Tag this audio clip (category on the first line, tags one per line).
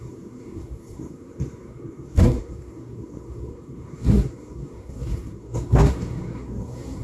Sound effects > Objects / House appliances
Phone-recording
cloth
foley
swoosh